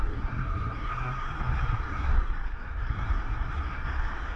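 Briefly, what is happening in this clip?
Wind rushing over a GoPro's microphone on a moving motorbike, with the motorbike's engine running steadily beneath it.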